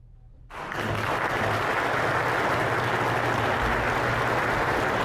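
Audience applauding: after about a second of near quiet it starts abruptly and then runs steadily.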